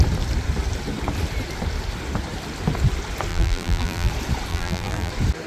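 Outdoor ambience: a steady rushing noise over a low rumble, with a few faint knocks. The low rumble drops away suddenly near the end.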